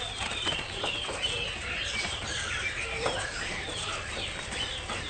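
Many caged songbirds chirping at once, a dense chatter of short, high, overlapping chirps, with some wing flapping.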